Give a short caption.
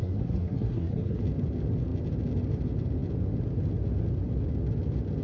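Jet airliner's engines and runway roll heard from inside the cabin during the takeoff run.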